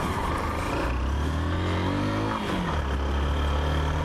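Honda XRE 190's single-cylinder engine pulling under throttle: its pitch rises for about a second and a half, drops suddenly with a gear change a little before two and a half seconds in, then holds steady. Wind noise rushes over the microphone throughout.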